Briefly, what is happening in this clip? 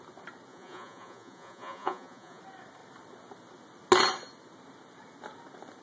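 A metal spoon clinking against the tabletop as a parrot licks it and shifts it with its beak.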